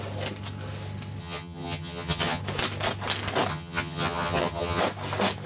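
A sheet of Wonder Web fusible web rustling and crinkling as it is folded and smoothed flat by hand, with irregular crackles throughout.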